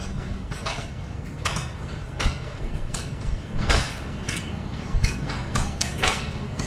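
Antique stationary gas engines running: sharp metallic clicks and knocks at an uneven pace over a low rumble.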